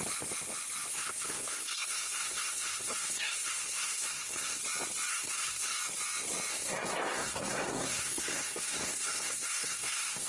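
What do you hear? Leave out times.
Wagner Control Pro 250M airless paint sprayer spraying paint through the gun's nozzle.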